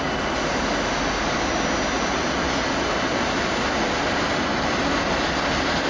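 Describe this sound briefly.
Freight train approaching along the station tracks: a steady rushing rumble that grows gradually louder.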